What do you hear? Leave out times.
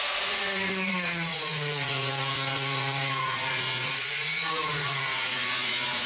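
Angle grinder spinning up and cutting through a sheet-steel computer case side panel.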